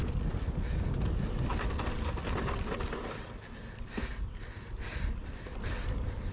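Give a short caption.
Mountain bike ridden fast over rough trail: wind buffeting the camera's microphone, tyre noise and frequent rattles and clicks from the bike.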